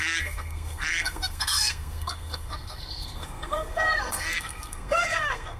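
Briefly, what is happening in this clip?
Loud duck quacks and honks.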